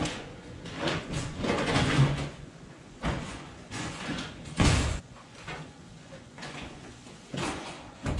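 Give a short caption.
Folded wire dog crate clattering as it is pulled from a stack of crates and lifted: irregular metal knocks and rattles, several of them sharp.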